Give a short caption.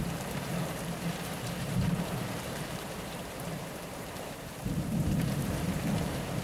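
Heavy thunderstorm rain beating on a window, a steady hiss dotted with sharp ticks of drops.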